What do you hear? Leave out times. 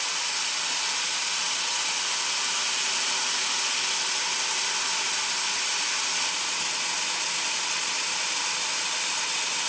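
Vertical band sawmill blade ripping lengthwise through a coconut log: a steady, continuous sawing noise with a faint whine.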